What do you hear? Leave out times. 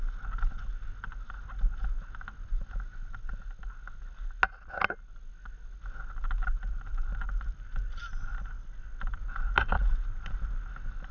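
Mountain bike descending a rocky dirt trail at speed: wind buffeting the camera microphone over tyre noise and the bike's rattle, with sharp knocks from rocks and bumps.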